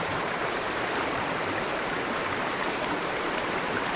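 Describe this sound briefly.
Forest river flowing, a steady even rushing of water.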